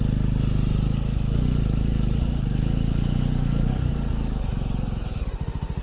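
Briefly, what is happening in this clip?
Motorcycle engine running on the move.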